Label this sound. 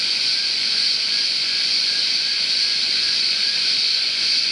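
cicada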